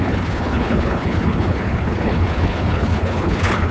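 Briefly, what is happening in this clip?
Freight train of bogie hopper wagons rolling past, with a steady low rumble of wheels on the rails.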